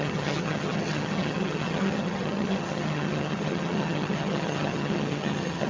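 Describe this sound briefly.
Freight cars of a mixed freight train rolling past.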